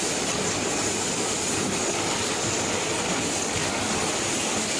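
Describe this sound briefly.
Automatic stator lacing machine and the surrounding factory machinery running: a loud, steady mechanical din.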